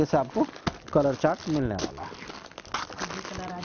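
Plastic packaging crinkling and rustling as clothes in plastic bags are handled, with a person talking over it.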